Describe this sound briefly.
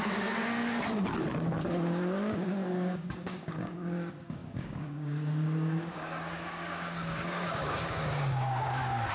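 Rally car engines revving hard, the pitch stepping up and down with gear changes, over tyre noise as the cars slide through corners.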